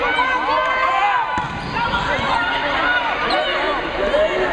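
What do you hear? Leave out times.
Several voices calling and shouting over one another during a volleyball rally in a large gymnasium. A volleyball bounces on the hardwood court.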